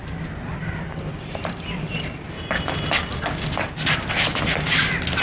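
Metal chain leash jingling and rattling as a dog tugs and moves about on it. A few clinks come in the first half, and it turns into busy, continuous rattling from about halfway through.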